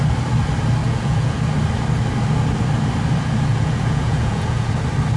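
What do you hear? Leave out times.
A steady low machine rumble that does not change, with faint steady tones above it.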